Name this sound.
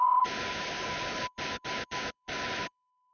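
alert tone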